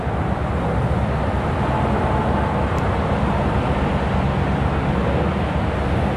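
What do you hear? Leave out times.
Several diesel freight locomotives running under power as they approach, a steady low engine drone under a broad rushing noise, slowly growing louder.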